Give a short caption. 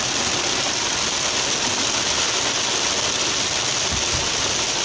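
Heavy rain on a moving car, heard from inside the cabin: a steady, loud hiss of rain on the roof and windshield.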